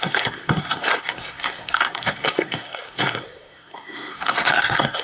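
Irregular plastic clicks and paper crinkling as fingers work a Blume toy doll up out of its plastic flower-pot packaging, busiest about a second before the end.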